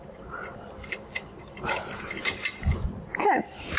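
A screwdriver working a hose clamp on the extractor's tubing, heard as small metallic clicks and scraping. Near the end there is a low knock as the tube is handled.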